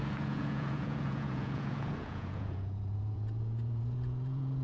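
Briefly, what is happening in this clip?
Triumph TR6 straight-six engine heard from inside the car, accelerating through the gears: the engine note climbs, drops back at each change and climbs again, several times over.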